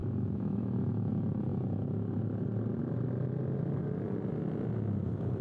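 Yamaha R15 V3's 155 cc single-cylinder engine running under acceleration as the rider shifts up through the gears, heard from the rider's seat. Wind noise on the microphone comes in strongly near the end as speed builds.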